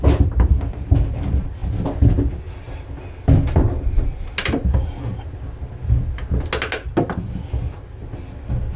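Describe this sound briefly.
Irregular metallic knocks and clicks from a ratchet on a socket extension turning a drain extractor tool in a bathtub drain, with two longer rasping runs. The extractor is trying to break loose a rusted, mineral-seized drain.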